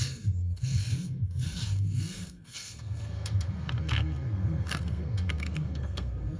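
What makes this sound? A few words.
trowel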